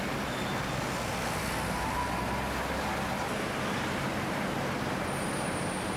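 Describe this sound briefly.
Busy city street traffic: Routemaster double-deck buses, a van and cars running and passing, with a steady rush of tyres and engines and a low diesel engine hum that swells and fades as buses idle and pull past.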